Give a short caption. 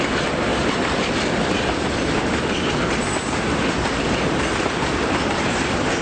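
Freight train of tank wagons passing close by.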